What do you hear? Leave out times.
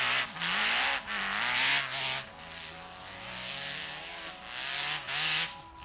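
Off-road buggy engine revving hard and unevenly as the buggy slides on snow.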